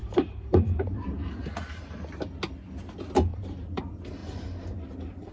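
Flathead screwdriver prying at the plastic upper agitator of a Whirlpool top-load washer: a scatter of sharp plastic clicks and knocks as the piece is worked loose from its clips, over a low steady hum.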